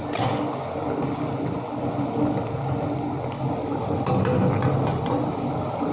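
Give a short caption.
Spatula stirring chicken feet in a thick gravy in a wok over a steady sizzle, the gravy mostly cooked down.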